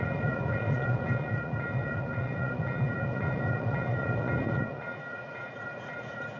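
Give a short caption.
Diesel locomotive air horn sounding a series of blasts, long and short, as at a road crossing.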